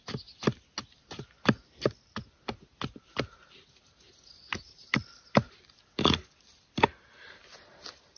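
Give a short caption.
Hatchet chopping at a wooden stick.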